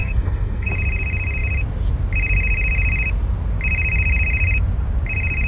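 Mobile phone ringing: a high, trilling ring about a second long, repeated five times with half-second gaps. The last ring is cut short near the end.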